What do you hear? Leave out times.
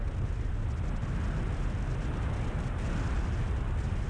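Loud, steady wind noise: rushing air at flying speed buffeting the camera microphone during a BASE jump in a tracking suit.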